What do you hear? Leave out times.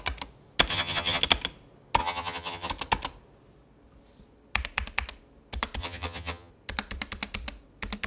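Large stabilized keys on a GK61 keyboard with Gateron Optical Yellow switches in a plastic case being pressed in short bursts of clacks, with pauses between them.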